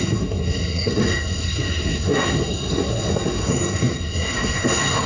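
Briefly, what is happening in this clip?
Amtrak Auto Train's bilevel Superliner cars rolling past at speed: a steady rumble of wheels on rail with irregular clicks as the wheels cross joints and the crossing. Over it a grade-crossing warning bell rings again and again.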